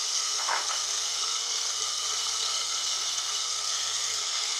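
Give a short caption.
Large vertical band saw running through a log on a sawmill carriage: a loud, steady, hissing whine at an even level.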